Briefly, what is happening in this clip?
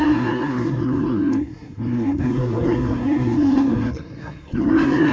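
A man imitating a race car engine with his voice into a handheld microphone.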